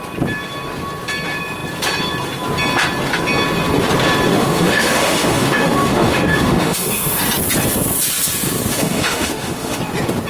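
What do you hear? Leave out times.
A steam locomotive's whistle, heard from inside the cab, sounds a chord of several notes in four blasts: long, long, short, long. This is the grade-crossing signal, and the last blast is the longest. Before and after it comes the steam hiss and running noise of the moving locomotive.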